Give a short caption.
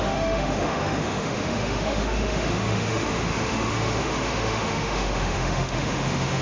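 A bus engine running close by: a steady low hum under an even wash of noise, with voices in the background.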